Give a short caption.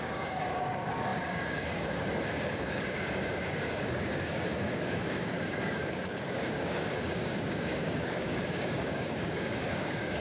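Long freight train of tank cars and hopper wagons rolling past at speed behind a VL80S electric locomotive: a loud, steady rumble and clatter of steel wheels on the rails.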